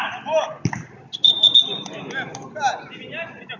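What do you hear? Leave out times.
Players shouting on a small outdoor football pitch.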